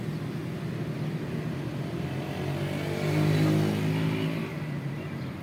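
A motor vehicle engine running close by, growing louder to a peak a little past halfway and then fading, as it passes.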